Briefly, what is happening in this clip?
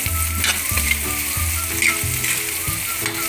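Tinapa (smoked fish) flakes sizzling as they fry in butter with garlic and onion in a wok, with a metal spatula scraping and clicking against the pan as they are stirred.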